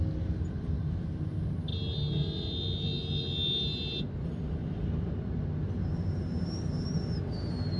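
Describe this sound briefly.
Steady road and engine rumble heard from inside a moving vehicle in city traffic.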